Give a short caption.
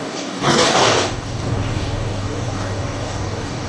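Kitchen clatter: irregular knocks and clinks of pots, lids and utensils being handled, over a steady low hum.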